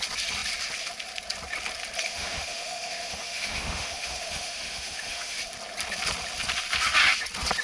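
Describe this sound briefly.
Mountain bike riding fast over a rough dirt forest trail: tyres rolling on dirt and the bike and its mounted camera rattling and knocking irregularly over bumps and roots.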